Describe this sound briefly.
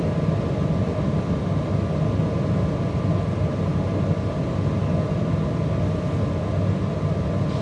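Running noise of a JR Hokkaido 721 series electric multiple unit heard from inside the passenger car: a steady rumble of wheels on rail with a low hum, easing slightly in loudness as the train slows for the next station.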